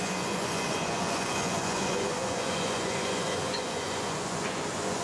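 Reid surface grinder running with a steady whirring hiss and a faint whine, getting louder right at the start.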